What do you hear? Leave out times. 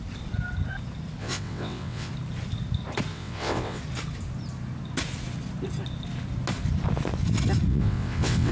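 Metal hoe blade chopping into dry earth.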